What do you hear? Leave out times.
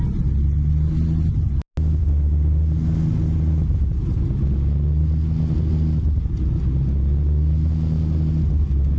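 Loud, steady low rumble inside an Airbus A321 airliner cabin in flight.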